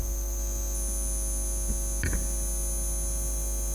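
Steady electrical mains hum and whine through a microphone and sound system, with one sharp knock a little over two seconds in.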